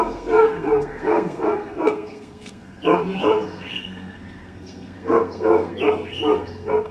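Small puppy yelping in quick short cries, about four a second, in three runs: a long one at the start, a brief one a little past two and a half seconds in, and another near the end. It cries while its wounds are being handled.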